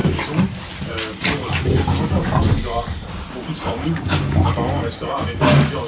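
A German shepherd and a small dog play-fighting, with short grunting and whining vocalizations throughout and a sharper, louder sound near the end.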